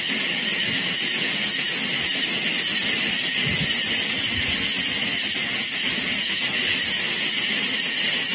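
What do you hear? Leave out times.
Chorus of crickets chirping in an even, steady rhythm, with a higher trill that comes and goes.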